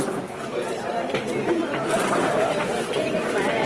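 Many people chattering at once, a steady babble of overlapping voices with no single speaker standing out.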